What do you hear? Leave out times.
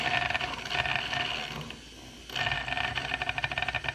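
A household appliance's electric motor running loudly in spells.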